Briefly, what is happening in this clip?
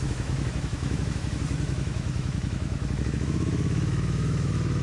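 Ducati Hypermotard SP's L-twin engine running at low speed in stop-and-go traffic.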